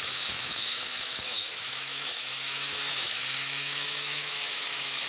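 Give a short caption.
Harbor Freight angle grinder with a wire wheel running against a rusty axe head, stripping the rust; its hum dips in pitch again and again as the wheel bites into the steel.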